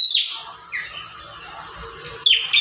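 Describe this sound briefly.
Caged tailorbird (prenjak tamu) calling loudly.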